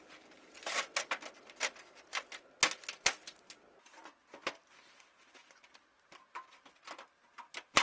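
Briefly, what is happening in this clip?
Sheet-metal tent stove and its stovepipe being handled and unpacked from a bag: irregular metallic clinks, knocks and rattles with rustling.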